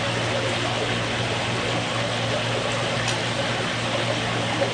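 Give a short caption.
Steady background hiss with a constant low hum underneath, unchanging throughout, with no distinct events.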